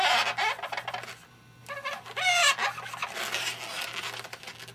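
Inflated latex modelling balloons squeaking as they are rubbed and handled. A short scratchy squeaking comes at the start, and a clear pitched squeak that rises and falls comes about two and a half seconds in.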